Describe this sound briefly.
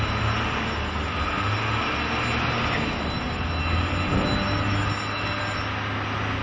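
Electric-drive Sennebogen 870 crawler material handler working its clamshell grab.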